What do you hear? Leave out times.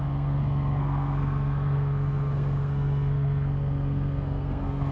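Tow truck's engine running with a steady hum.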